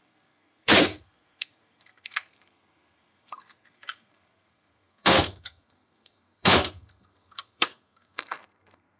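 AK-47 rifle fired single shots, three loud reports a few seconds apart, the second and third closer together, each ringing briefly in the enclosed range. Fainter sharp cracks and clicks fall between the shots.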